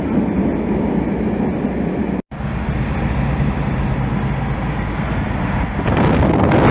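Metro train running, a steady rumble heard inside the carriage. After a cut about two seconds in, steady road noise inside a moving car on a highway, getting louder about five and a half seconds in.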